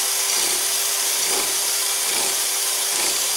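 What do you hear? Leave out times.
Power scraper running steadily.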